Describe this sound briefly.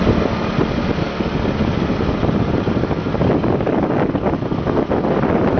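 A moving vehicle's steady engine and road noise, loud throughout.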